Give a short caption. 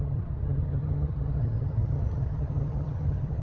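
Toyota 2KD-FTV four-cylinder turbodiesel engine running under way at cruising speed, a steady low drone whose note swells and eases a little as the throttle changes.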